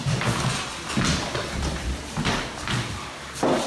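Footsteps walking across a hard floor at about two steps a second, with a louder clack near the end.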